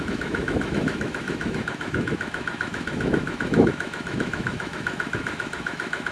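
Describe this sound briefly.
Single-cylinder diesel engine of a two-wheel walking tractor running with a fast, even knocking beat, the loaded tractor bogged down in deep mud.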